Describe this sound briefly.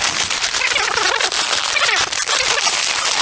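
Footsteps crunching through snow, a fast, unbroken run of crunches.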